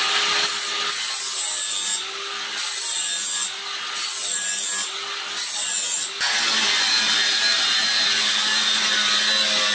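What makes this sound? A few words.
angle grinder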